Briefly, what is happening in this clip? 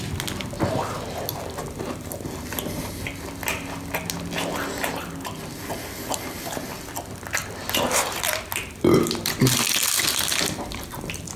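Chewing a chewy oatmeal raisin granola bar close to the microphone: soft, irregular mouth and chewing sounds.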